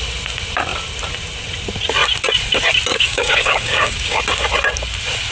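Chopped garlic and palm sugar sizzling in hot oil in a non-stick frying pan, a steady hiss at first. From about two seconds in, a metal spatula stirs the pan with quick scraping clicks, and the sizzle grows louder.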